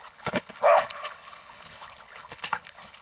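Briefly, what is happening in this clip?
Norwegian Elkhound whining and yipping, with a few short loud barks.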